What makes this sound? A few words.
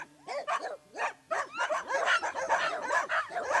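dog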